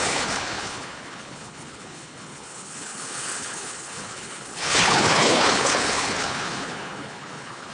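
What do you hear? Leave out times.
Ocean surf.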